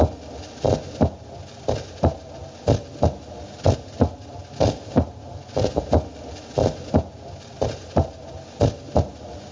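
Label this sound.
heartbeat pulse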